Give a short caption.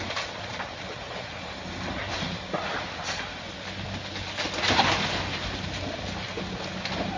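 Caterpillar tracked excavator's diesel engine running steadily while its bucket tears apart a wood-frame house, with timber cracking and debris crashing down.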